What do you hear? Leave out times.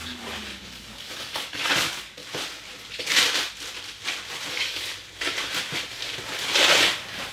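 Rustling and crinkling of packing material as items are pulled out of a cardboard box, in several short bursts.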